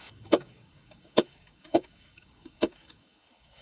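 Four sharp wooden knocks, irregularly spaced about a second apart: a chisel being struck down into a plywood gear to cut out a hexagonal recess for a nut.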